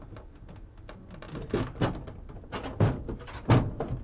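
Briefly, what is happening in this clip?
The white plastic interior trim frame of a van's roof fan being worked loose from the ceiling opening and pulled down: a run of irregular plastic knocks and scrapes.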